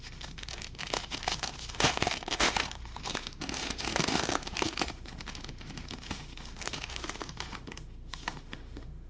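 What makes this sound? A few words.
cellophane wrapper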